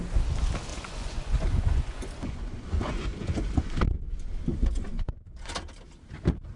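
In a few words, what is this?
car door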